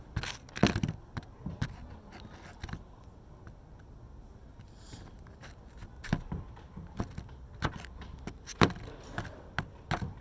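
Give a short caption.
Wooden stick stirring paint in a small pot, knocking and scraping against the pot's sides in irregular clicks and taps, with a few sharper taps.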